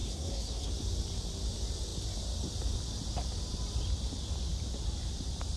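A steady, high-pitched chorus of insects over a low rumble, with faint voices near the start.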